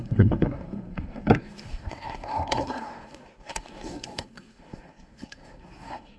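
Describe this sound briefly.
Rustling and scattered small knocks of a rope being handled and knotted around a tree.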